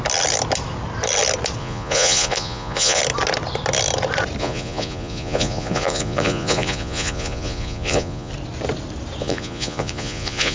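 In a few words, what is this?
ratchet wrench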